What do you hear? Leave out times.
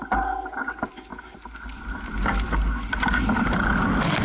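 Mountain bike on a dirt trail: scattered clicks and knocks while it rolls off slowly.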